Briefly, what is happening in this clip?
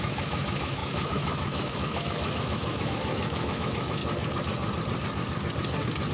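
A fishing boat's engine idling steadily, with a fast, even knock.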